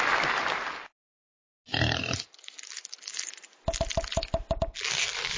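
Crackling, crunching noise effects that cut off about half a second in. A short burst follows after a brief silence, then a quick run of about seven or eight sharp clicks, then more crackling.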